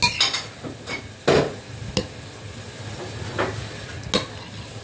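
A spoon clinking and knocking against a glass bowl of watermelon punch: several separate clinks, the loudest about one and a half seconds in.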